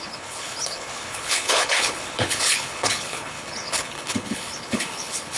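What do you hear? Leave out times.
Long steel tire irons levering a truck tire's bead onto a steel wheel by hand: irregular scrapes and knocks of the irons against the rim and rubber.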